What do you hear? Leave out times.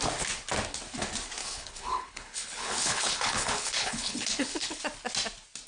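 A German Shepherd tearing and chewing up a cardboard box.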